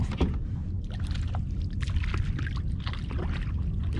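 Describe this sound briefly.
Water splashing and lapping around a kayak over a steady low wind rumble while hooked mackerel are reeled in.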